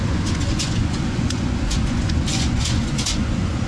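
Aluminium foil crinkling in a string of short, sharp crackles as hands pick apart roasted crayfish wrapped in it, over a steady low rumble.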